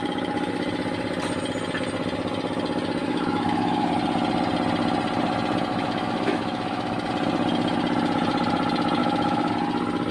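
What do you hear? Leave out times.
Power Craft 3 hp air compressor with a twin-cylinder pump running, a steady mechanical drone with a constant hum.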